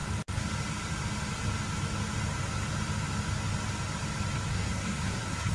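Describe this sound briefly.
A steady, low, engine-like rumble, like an engine idling.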